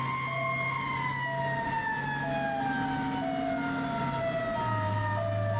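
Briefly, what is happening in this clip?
Fire truck sirens heard from inside the ladder truck's cab.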